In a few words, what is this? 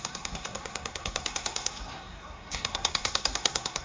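laser welder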